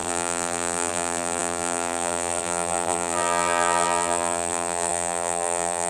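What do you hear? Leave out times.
KRL Commuter Line electric train running away along the track, its rumble slowly easing.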